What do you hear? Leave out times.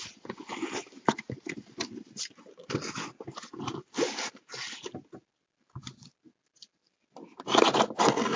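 Packing tape being torn off a cardboard card case and the cardboard box and flaps being handled: irregular crackling, tearing and scraping in bursts, with a couple of short pauses.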